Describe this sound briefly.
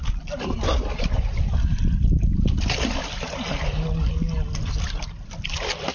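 Sea water sloshing and splashing against a small fishing boat's hull, over a steady low rumble.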